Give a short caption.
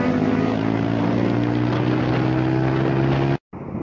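Motorcycle engine running at a steady pitch.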